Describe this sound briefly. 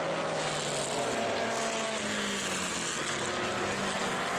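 Several historic Formula Vee racing cars with Volkswagen-based engines running at speed on a circuit, their engine notes overlapping and sliding up and down in pitch as they pass and change gear.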